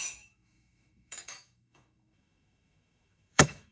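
Hard objects clinking on a stone countertop, ceramic mugs ringing. A clattering ring dies away at the start, a light clink follows about one and a half seconds in, and a single sharp knock comes near the end.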